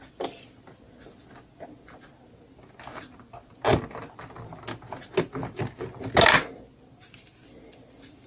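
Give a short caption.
Plastic clicks, knocks and rustles as a battery pack is worked loose and pulled out of a robot vacuum's battery compartment. They come as scattered short sounds with quiet gaps between.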